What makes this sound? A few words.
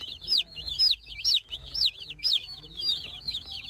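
chick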